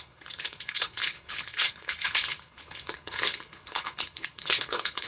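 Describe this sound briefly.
A Pokémon booster pack's foil wrapper crinkling and tearing as it is opened by hand.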